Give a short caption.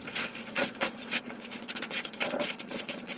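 Hands in disposable plastic gloves tossing and rubbing shredded cabbage with sugar in a plastic bowl.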